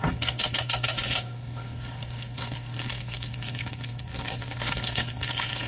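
A quick run of light plastic clicks and taps, about a dozen in a second or so, as yellow plastic arcade pushbuttons are pressed and settled into a black acrylic panel, then a single click. Near the end, plastic-bag crinkling as a bagged button is handled.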